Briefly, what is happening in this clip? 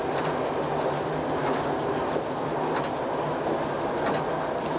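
Cab of an ALn 668 Breda diesel railcar running at speed over a steel truss bridge: steady drone of its Fiat naturally aspirated engines with wheel-and-rail rumble.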